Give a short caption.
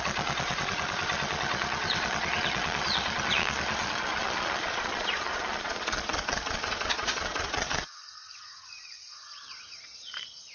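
Engine running, typical of a tractor engine.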